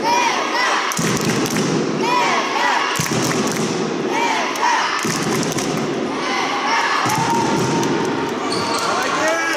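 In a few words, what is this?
crowd chant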